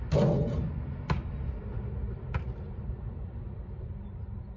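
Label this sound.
basketball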